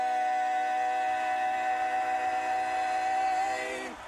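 Barbershop quartet of male voices holding one long, steady final chord a cappella, cut off together at the end.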